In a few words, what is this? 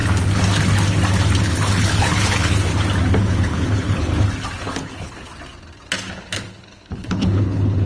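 washing machine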